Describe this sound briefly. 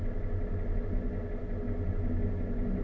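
A passenger train running along the rails, heard from inside the car: a steady rumble with a low hum, and a few faint clicks.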